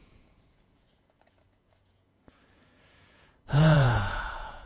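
A man's long disappointed sigh, sounded aloud, its pitch sliding down, starting near four seconds in after a quiet stretch.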